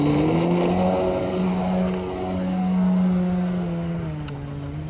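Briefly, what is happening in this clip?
Engine and propeller of an 87-inch 3DHS Extra 300 SHP radio-controlled aerobatic airplane at full throttle on takeoff.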